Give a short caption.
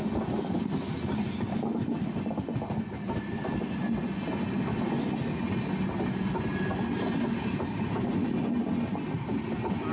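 Passenger train coaches passing close by at speed: a steady rumble and rush of wheels on rail.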